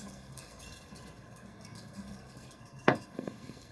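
A glass beer mug set down on a table with one sharp knock about three seconds in, followed by a couple of lighter taps.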